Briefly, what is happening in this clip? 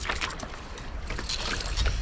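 Low rumble of wind and water around a fishing kayak, with scattered small clicks and knocks from fishing gear and bait being handled on board.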